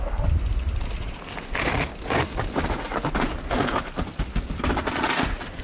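A mountain bike rolling past on a dirt trail: tyres crunching over dirt and gravel and the bike rattling, in a run of sharp crackles and clatters lasting a few seconds that ends just before the end.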